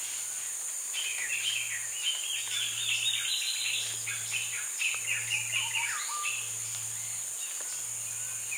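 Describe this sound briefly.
Several tropical forest birds calling at once: chirps, quick trills and short rising whistles.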